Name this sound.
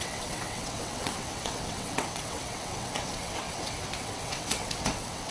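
wood fire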